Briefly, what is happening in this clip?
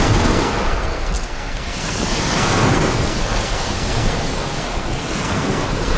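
Sea waves breaking on a pebble beach.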